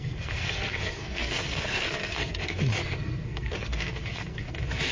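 A man chewing a big mouthful of a meat-filled tortilla wrap: small wet mouth clicks and soft breathing, with a short falling 'mm' hum about two and a half seconds in.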